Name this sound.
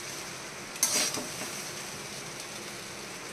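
spatula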